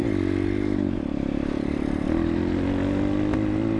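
Thumpstar 140cc pit bike's single-cylinder four-stroke engine running under throttle while riding. Its pitch dips and rises in about the first second, then holds steady.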